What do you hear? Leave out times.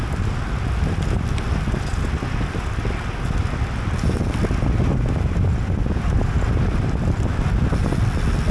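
Wind buffeting the microphone of a camera riding along on a moving bicycle, a steady heavy rumble.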